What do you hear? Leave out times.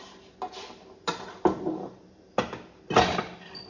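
Kitchen clatter.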